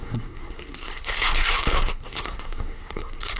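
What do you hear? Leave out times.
Plastic cello wrappers of basketball trading-card packs crinkling and tearing in the hands as the packs are opened, in irregular bursts.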